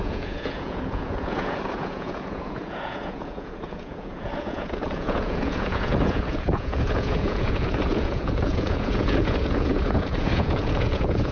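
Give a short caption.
Wind buffeting a GoPro action camera's microphone over the rolling and rattling of a mountain bike descending fast on a dry dirt trail.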